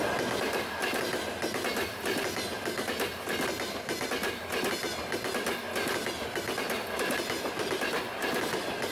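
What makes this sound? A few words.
passenger train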